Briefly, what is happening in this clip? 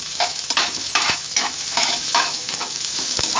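Clicks and knocks of a spoon in a nonstick frying pan of heating oil.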